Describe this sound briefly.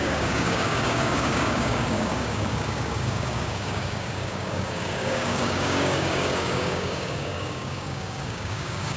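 Road traffic passing close.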